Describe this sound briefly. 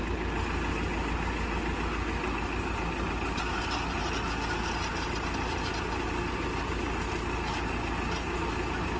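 Farmtrac 6055 tractor's four-cylinder diesel engine running steadily under load, driving a Panesar TMC 800 tractor-mounted combine harvester as it threshes soybean. The engine hum and the harvester's mechanical noise stay loud and even throughout.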